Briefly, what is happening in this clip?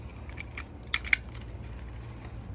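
Small clicks and rattles of strap hardware as a lower strap of a Pedi-Mate child restraint is looped around the stretcher frame and fastened.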